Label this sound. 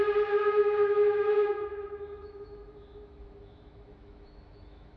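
steam whistle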